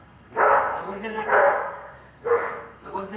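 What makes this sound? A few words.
dog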